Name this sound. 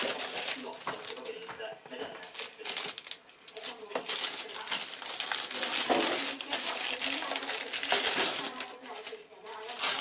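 packaging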